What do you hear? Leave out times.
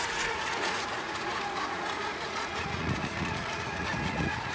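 Radio-controlled racing boats running flat out across the water: a steady, high motor whine over an even hiss.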